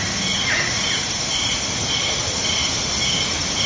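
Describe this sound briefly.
Tropical forest insect chorus.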